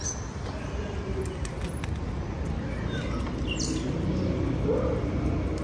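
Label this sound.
bird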